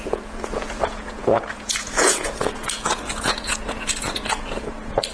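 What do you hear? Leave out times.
Close-miked eating: irregular bites and chewing as a person tears into and eats a piece of sauce-glazed braised meat, with a few louder bites. A steady low hum runs underneath.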